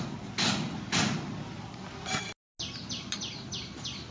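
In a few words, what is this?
cleaver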